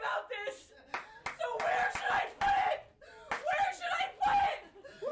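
A woman's loud, high-pitched voice in exaggerated, emotional vocalising, with a couple of sharp smacks about half a second in.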